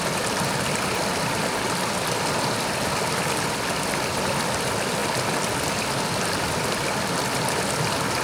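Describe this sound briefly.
River water rushing and splashing over boulders in shallow rapids: a steady, even rush with no let-up.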